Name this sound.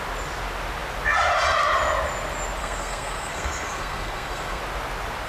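turkey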